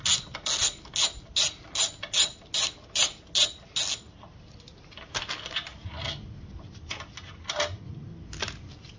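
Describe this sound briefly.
Socket ratchet wrench working a front brake caliper bolt.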